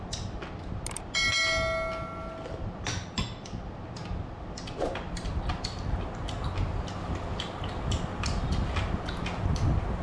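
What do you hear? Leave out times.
Metal spoons clinking against ceramic bowls during a meal.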